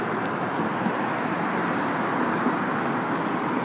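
Steady traffic and road noise: an even, unbroken rush with no distinct events.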